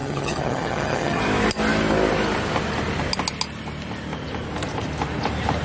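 Street traffic with a motor vehicle engine running close by, and a few sharp metallic clinks of a spoon against stainless steel cups.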